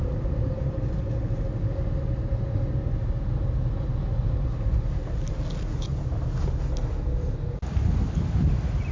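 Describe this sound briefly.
Car driving slowly, a steady low road and engine rumble inside the cabin.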